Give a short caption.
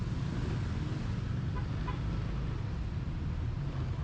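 Steady low noise of a motorcycle ride through dense, slow city traffic, the bike and the surrounding cars and motorbikes blended together.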